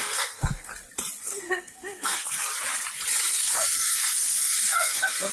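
A rush of water sprayed from an elephant's trunk, starting suddenly about three seconds in as a steady hissing gush.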